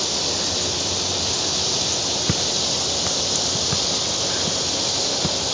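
Steady high-pitched chorus of insects in summer trees over soft outdoor background noise, with a few faint knocks. Near the end, a single sharp thump: a soccer ball being kicked.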